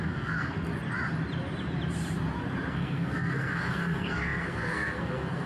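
Cawing birds, crow-like, call several times in short separate caws over a low steady background hum.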